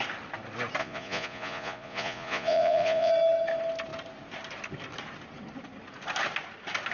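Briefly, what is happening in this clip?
Stiga table hockey game in play: rapid plastic clicks and clacks of the rods, players and puck.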